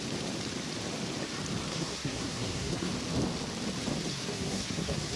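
Wind buffeting the microphone: a continuous, uneven low rumble with a fainter hiss above it.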